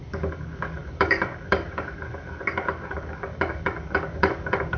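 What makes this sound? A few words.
spoon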